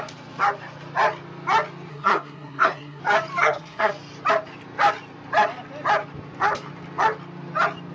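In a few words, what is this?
dog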